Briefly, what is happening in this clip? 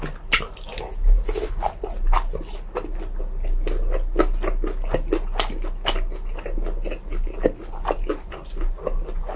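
Close-miked eating sounds.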